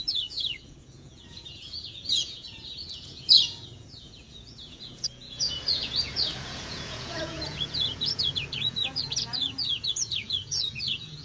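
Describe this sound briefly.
Lemon-bellied white-eyes (kecial kuning) singing: fast runs of high-pitched twittering chirps, several birds overlapping, in a dense chorus.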